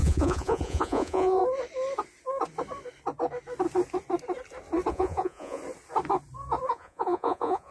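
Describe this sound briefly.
Black bantam Cochin hen clucking in quick runs of short notes.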